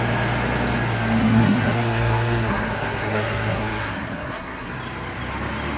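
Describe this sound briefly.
TCM forklift engine running as the forklift moves a load into the workshop.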